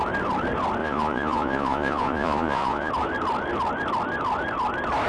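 Police car siren on yelp: a fast, rising-and-falling wail repeating about two to three times a second, heard over the cruiser's engine and road noise.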